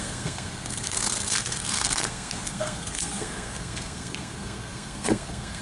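Masking tape being peeled off watercolour paper: faint tearing rustles in short spells, with a few small ticks.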